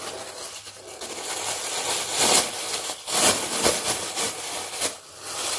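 Plastic cling film wrapped around a foot crinkling and rustling, in irregular surges that are loudest about two and a half and three and a half seconds in.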